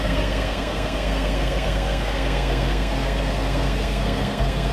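Steady low machine hum with a few steady tones in it, like a running motor or engine, easing slightly near the end.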